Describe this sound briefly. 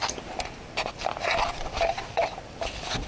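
Light rustling and a scattering of small clicks and taps: handling noise close to the camera as it is moved and turned around.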